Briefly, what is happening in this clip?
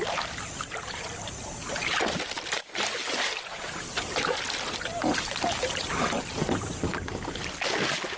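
Water sloshing.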